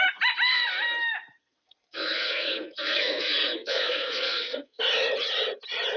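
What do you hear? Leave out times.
Chickens.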